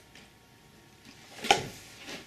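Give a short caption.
Shrink-wrapped cardboard model kit box being handled and moved over a wooden table: a few light knocks and rustles.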